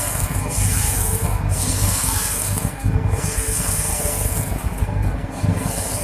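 Thin maida-and-egg batter sizzling faintly on a hot, oiled dosa griddle as a ladle spreads it in circles. The hiss swells and fades about four times.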